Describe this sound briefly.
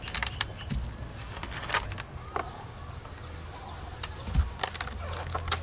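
Knife cutting into a green banana tree trunk and its moist layers being split and pulled apart by hand.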